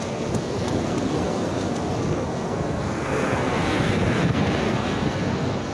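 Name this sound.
ocean surf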